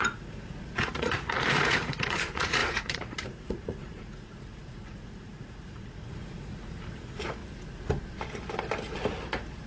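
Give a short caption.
Home cooking sounds: plastic food packaging crinkling, a pot and its lid clinking on the stove, and green onions handled on a wooden cutting board.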